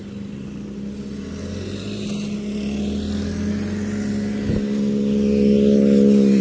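Motorcycle engine running with a steady, even drone that grows louder over the last few seconds.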